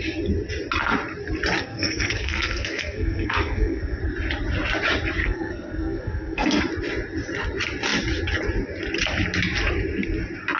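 A raw whole chicken being cut up with a kitchen knife on a plastic cutting board: irregular knocks and clicks of the knife and the joints, with the meat being handled between them, over a steady low hum. The loudest knocks come about half a second in, near the middle and near the end.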